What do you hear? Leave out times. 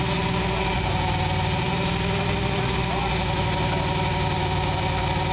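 Harley-Davidson motorcycle's V-twin engine running steadily.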